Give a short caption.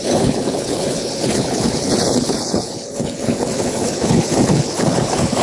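Vacuum cleaner hose running, sucking up confetti, glitter and small bits of debris off a rug, with a steady rushing of air and a dense crackling rattle of pieces going up the hose.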